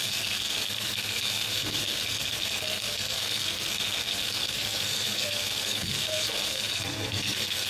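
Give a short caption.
Kitchen faucet running a steady stream into a stainless steel sink, filling it with dishwater, the water splashing over hands held under the stream.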